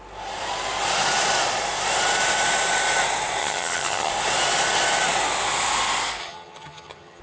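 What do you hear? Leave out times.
Small handheld hair dryer blowing over wet epoxy resin, pushing the white resin into lacy sea-foam waves.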